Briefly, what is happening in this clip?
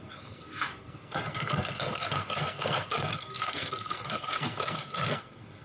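Wire whisk beating pancake batter in a stainless steel mixing bowl, the wires clicking rapidly against the metal. It comes in three bouts with short pauses between them.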